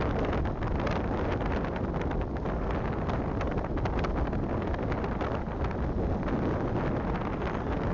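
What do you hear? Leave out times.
Loud, steady wind buffeting on the microphone of a camera mounted on a road bike's handlebars while riding at speed.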